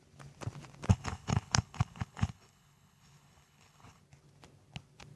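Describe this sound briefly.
Handling noise: fingers rubbing and tapping on the recording device right by its microphone.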